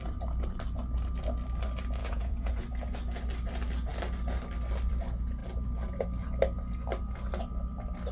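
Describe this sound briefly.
Jindo dog eating dry kibble from a stainless steel bowl: steady irregular crunching and clicking of pellets against teeth and metal, over a low steady hum.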